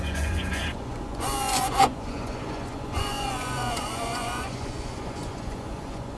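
Motors of a 2002 Lexus in-dash six-disc CD changer whirring in two short runs that waver in pitch, with a sharp click about one and a half seconds in, as the changer tries to load a disc; the owner reports the player as broken, giving error code 3. FM radio sound cuts off about half a second in, when the unit switches to CD.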